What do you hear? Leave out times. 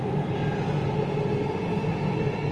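Dubai Metro train running at speed, heard from inside the carriage: a steady rumble from the wheels and track, with a faint motor whine that shifts slowly in pitch.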